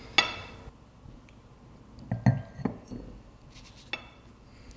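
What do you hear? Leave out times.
Forks clinking against dinner plates while eating, about five scattered sharp clinks, a few of which ring briefly.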